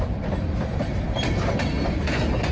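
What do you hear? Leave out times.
Freight train cars rolling past close by: a steady rumble of steel wheels on the rails, with many clicks and clanks as the wheels cross the rail joints.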